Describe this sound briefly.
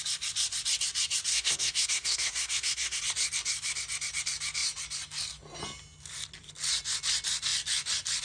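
Steel stabilizer bar being dry-sanded by hand with coarse 60-grit sandpaper: rapid back-and-forth scraping strokes.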